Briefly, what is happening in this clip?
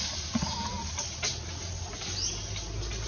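Birds chirping in the forest canopy.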